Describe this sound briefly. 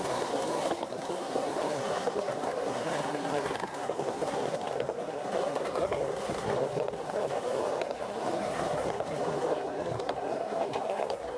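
Several skateboards rolling on asphalt: a steady rumble of wheels on the road, with occasional short clicks and knocks.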